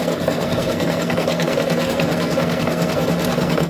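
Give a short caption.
Brother Innov-is Quattro 2 (6700D) embroidery machine running a placement stitch, its needle going at a fast, even rate over a steady motor hum.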